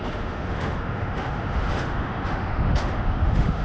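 Wind rumbling on the camera microphone, with footsteps on sand about twice a second as he walks.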